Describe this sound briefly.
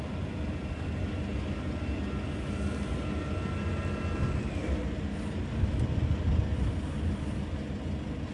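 Steady low engine and road rumble of a moving vehicle, heard from inside.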